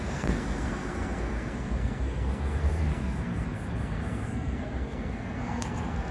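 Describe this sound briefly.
City street traffic noise.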